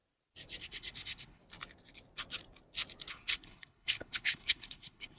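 Sandpaper rubbing on a spark plug in quick, short, scratchy strokes, several a second, starting about half a second in: the plug is being cleaned by hand.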